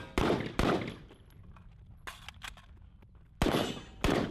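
Rifle firing single shots in two quick pairs, one near the start and one near the end, each shot a sharp crack with a ringing tail. A couple of fainter clacks fall in between.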